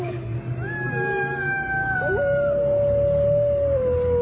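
Eerie drawn-out howling: two or more long held cries overlapping, each sliding down in pitch as it ends, with a new one starting about two seconds in.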